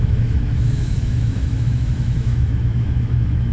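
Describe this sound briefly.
Cabin running noise of a Tokyo Metro 05 series electric train: a steady low rumble from wheels and rails.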